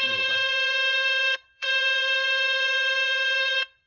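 Speaker-cleaning tone from the Fix My Speaker web page, played on a Vivo Y75 phone: a loud, steady, buzzy tone. It cuts off about one and a half seconds in, restarts a moment later and stops just before the end. The tone is meant to shake dust and water out of the phone's speaker.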